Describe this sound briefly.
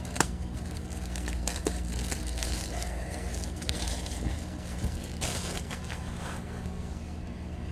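Handling noises of a plastic molasses jug and cup being worked over a compost-tea reservoir.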